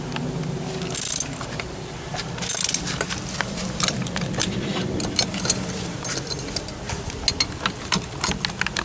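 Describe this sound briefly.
Hand wrench and steering wheel puller clinking and clicking as the puller's bolts are turned to draw the steering wheel off its shaft.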